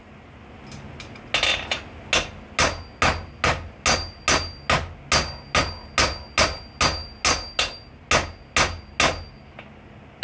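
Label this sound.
hammer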